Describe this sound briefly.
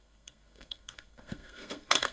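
Plastic CD jewel case handled on a wooden table: a string of sharp plastic clicks and clacks.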